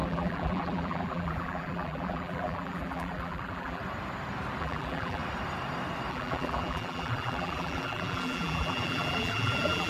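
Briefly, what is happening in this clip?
Thameslink Class 700 electric multiple unit arriving at the platform, its running noise growing louder as it nears.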